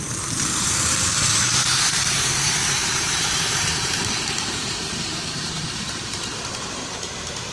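N-gauge model Meitetsu EL120 electric locomotive running past on model track: a hissing whir from its motor and wheels with a few light clicks. The sound is loudest about one and a half seconds in and fades slowly as the locomotive moves away.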